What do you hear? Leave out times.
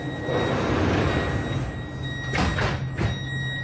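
Metro car at a station.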